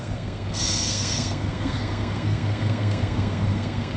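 A short breathy snort of laughter through the nose about a second in, over a steady low hum.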